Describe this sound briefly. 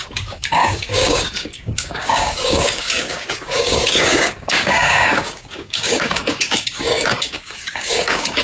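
Close-miked eating sounds: noodles slurped through pursed lips, bites into a raw apple, and wet chewing. The sound is a busy run of short smacks and crunches.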